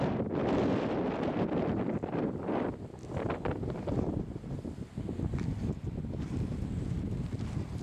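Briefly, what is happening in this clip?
Strong wind buffeting the microphone.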